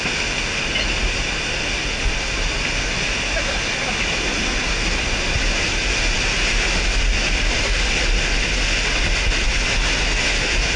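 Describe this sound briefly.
Rushing whitewater of a river rapid around a kayak: a steady hiss of broken, churning water with a low rumble underneath.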